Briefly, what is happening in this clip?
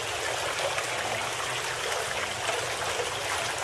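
Steady running water of a stream, an even rushing and trickling sound without breaks.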